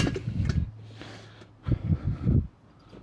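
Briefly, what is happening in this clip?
A metal-framed weight bench being grabbed and tipped upright by hand.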